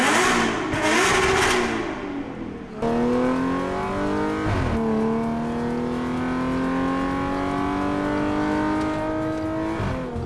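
Audi S5 B8 with an ARMYTRIX valved exhaust, revved in several short bursts and then pulling hard under acceleration. There is one upshift about halfway through, after which the engine note climbs steadily through the gear before easing off near the end.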